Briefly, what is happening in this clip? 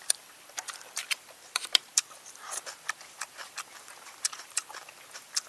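Close-up eating sounds of a person chewing snake curry and sucking the meat off the pieces, with many irregular sharp wet clicks and smacks of the lips.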